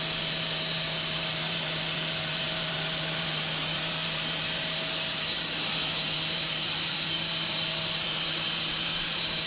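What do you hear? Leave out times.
Jet aircraft turbine running at a steady whine, several fixed tones over a continuous rush.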